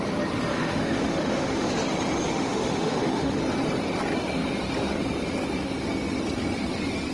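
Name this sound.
jet engine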